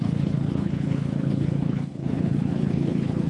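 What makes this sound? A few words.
engine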